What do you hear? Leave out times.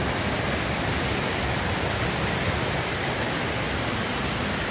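Water cascading over a weir into a brick-lined channel: a steady, unbroken rush.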